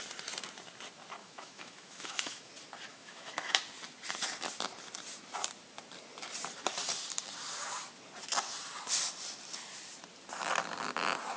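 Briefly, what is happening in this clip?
Origami paper rustling and crinkling in short, scattered bursts as it is folded and creased by hand.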